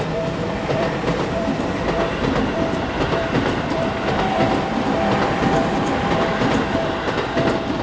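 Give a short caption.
Japanese railway crossing alarm ringing with a fast, steady, repeating tone as a Seibu electric commuter train passes.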